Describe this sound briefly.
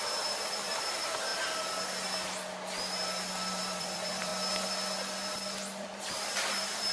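A steady mechanical whir and hum of a running motor, with a steady low tone under an even hiss.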